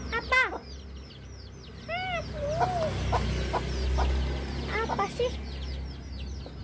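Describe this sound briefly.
Chickens clucking, with short arched calls again and again, and small birds chirping high and fast over them.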